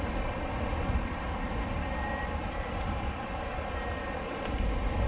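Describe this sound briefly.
Wind rushing over a wing-mounted camera's microphone on a hang glider in flight.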